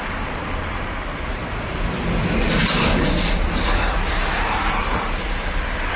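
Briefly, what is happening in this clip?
Low rumble of a Volkswagen Golf Mk7 rolling slowly in queued traffic, engine and tyre noise heard inside the cabin.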